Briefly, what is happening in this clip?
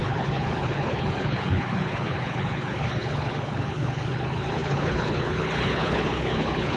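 Motorcycle riding at a steady pace, its engine a low steady hum under wind and road noise, with passing city traffic.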